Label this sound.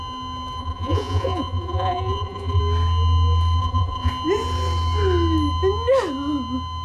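patient monitor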